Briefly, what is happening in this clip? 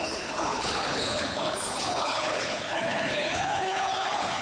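A basketball bouncing on a gym court amid players' and onlookers' indistinct shouting and chatter, echoing in a large hall.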